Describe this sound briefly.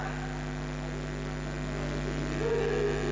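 Steady electrical mains hum from switched-on guitar amplifiers and PA speakers.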